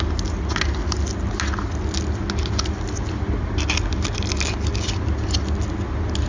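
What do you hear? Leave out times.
Clear pink slime being poked, squeezed and stretched by fingers with long fake nails, giving a stream of small crackling clicks and pops.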